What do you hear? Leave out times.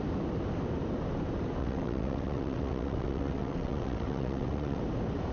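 Loud, steady rush of wind over the microphone on a Bajaj Dominar 400 held at full throttle at about 155 km/h, with its single-cylinder engine droning steadily underneath.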